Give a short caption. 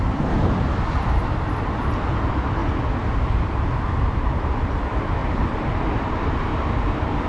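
Road traffic heard from a moving bike among cars: a steady wash of car engines and tyre noise.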